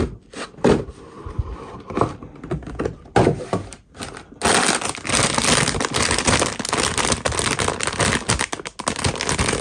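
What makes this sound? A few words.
plastic bag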